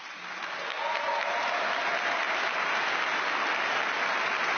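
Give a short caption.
Large audience applauding.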